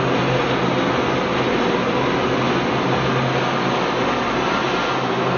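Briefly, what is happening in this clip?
Cold pyro spark fountain cartridge firing.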